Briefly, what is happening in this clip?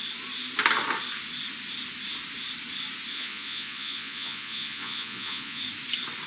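Insects trilling steadily in a fast, even pulse.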